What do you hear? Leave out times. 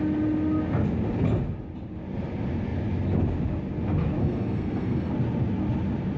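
Suburban electric train heard from inside its vestibule as it pulls away and gathers speed. The traction motors' whine climbs steadily in pitch over a rolling rumble, with occasional sharp wheel knocks over rail joints and switches.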